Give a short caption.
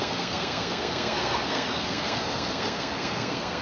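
São Paulo Metro trains moving along the platform of an underground station.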